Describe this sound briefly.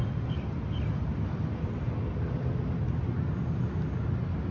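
Steady low rumble of city traffic.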